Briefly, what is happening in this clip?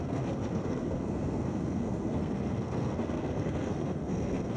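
A car cruising steadily at highway speed: even rushing wind and tyre noise, picked up by a camera mounted on the outside of the car.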